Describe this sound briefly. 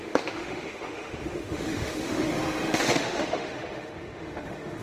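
New Year's Eve fireworks and firecrackers banging and crackling all around, with several sharp bangs spread through.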